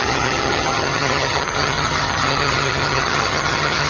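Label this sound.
excavator engine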